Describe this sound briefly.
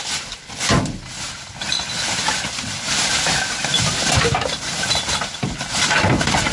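Black plastic bin bags rustling and crinkling, and cables and other junk shifting, as a hand rummages through a rubbish container. Irregular, with occasional sharper knocks and clinks.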